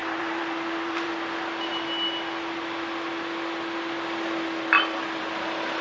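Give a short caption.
Street ambience: a steady mechanical hum starts up and runs on.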